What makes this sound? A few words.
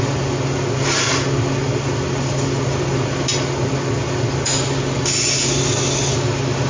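shop machinery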